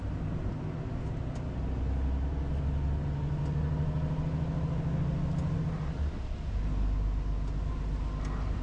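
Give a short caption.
Cab interior of a Volvo FH4 500 truck under way: the diesel engine running steadily, its note shifting up and down a few times, with scattered light clicks and rattles.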